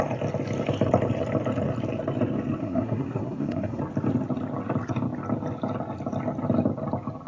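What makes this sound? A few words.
pouring liquid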